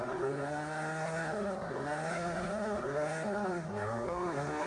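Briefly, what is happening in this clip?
Motor vehicle engine revved hard.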